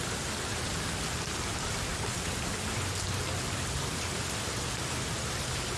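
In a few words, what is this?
rain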